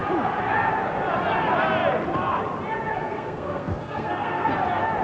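Boxing crowd shouting and calling out to the fighters, many voices overlapping, with occasional dull thuds from the ring.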